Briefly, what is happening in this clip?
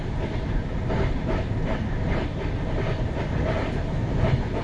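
A moving passenger train heard close up from an open coach doorway: a steady rumble and rush of wheels and wind, with the wheels clicking repeatedly over rail joints.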